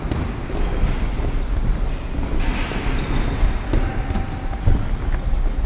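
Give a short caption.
Boxing sparring: gloved punches thudding on bodies and guards and feet shuffling on the ring canvas, an irregular run of thumps and scuffs throughout.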